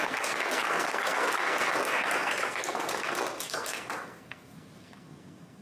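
Audience applauding after a talk. The clapping is loud for about four seconds, then dies away.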